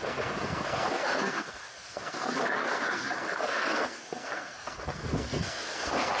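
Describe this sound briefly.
Wind buffeting the microphone of a camera moving downhill.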